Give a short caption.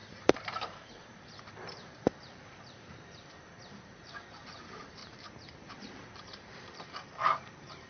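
Hens clucking in the background, with faint quick high chirps throughout.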